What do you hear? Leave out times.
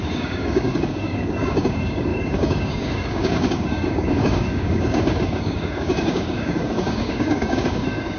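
BNSF intermodal freight train rolling steadily past a grade crossing: a continuous rumble of steel wheels on rail, with the clickety-clack of the wheels over the rail joints.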